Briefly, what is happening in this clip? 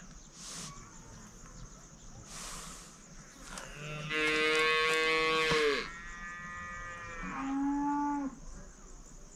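Farm animals calling: several drawn-out, moo-like calls.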